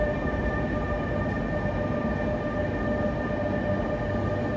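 NS intercity coaches rolling past along a platform in an underground station: a steady rumble of wheels on rail, overlaid by a constant high hum of a few steady tones.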